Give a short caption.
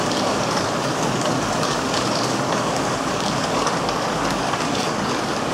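HO scale model trains running on the layout: a steady rolling rattle of small metal wheels on the track.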